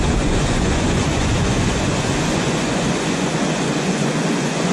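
Steady rush of water churning out from a dam's sluice below the concrete wall. A low wind rumble on the microphone fades about two seconds in.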